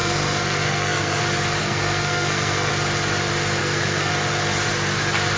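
Miniature disc sander built from an old hard drive, its spindle motor running the sanding disc idle with a steady hum and whir.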